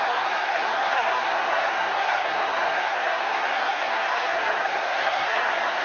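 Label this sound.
crowd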